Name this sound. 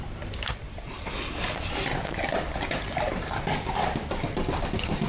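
tabletop knocks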